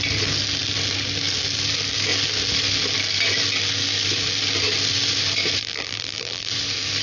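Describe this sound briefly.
Diced potatoes and green capsicum sizzling in hot oil with onions in a pressure cooker, stirred with a steel ladle that scrapes and clicks against the pot now and then.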